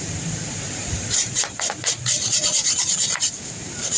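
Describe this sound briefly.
Spark plug being scrubbed with a wire brush: rounds of quick scratching strokes, about four bursts with short pauses between.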